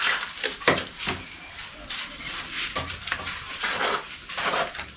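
Short, irregular scrapes and knocks of masons' hand tools working wet mortar on a wooden mortar board.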